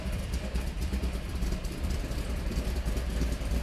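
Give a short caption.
A 1965 Chevy II Nova's 406 cubic-inch V8 with a solid mechanical cam, running at a low, steady idle as the car creeps forward at walking pace.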